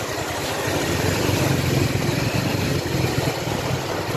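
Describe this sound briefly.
A small engine running steadily with a low rumble, amid the general noise of a busy market street.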